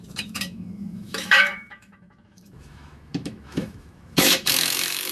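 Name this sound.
power tool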